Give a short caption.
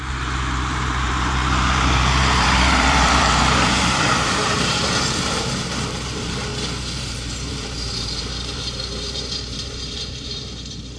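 Farm tractor diesel engines running in the field: a steady engine note with a fast even firing pulse.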